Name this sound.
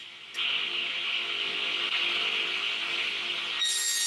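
panel saw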